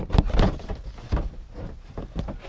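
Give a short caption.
Hard plastic resin shed panels thunking, knocking and scraping as they are handled while a roof bracket is fitted.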